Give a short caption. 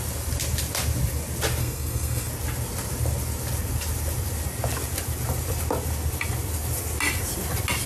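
Chef's knife cutting the top and bottom off a whole pineapple on a wooden cutting board: crunching through the tough rind, with a few sharp knocks of the blade and fruit on the board.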